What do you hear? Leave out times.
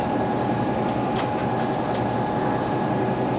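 Inside a moving Scania CN94UA OmniCity city bus: the engine and drivetrain running steadily.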